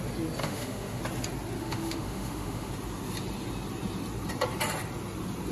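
Kitchen scissors snipping through crumb-coated fried balls in a steel scoop: a few light, crisp clicks, the sharpest about four and a half seconds in. Under them runs a steady, loud hum and hiss of kitchen background noise.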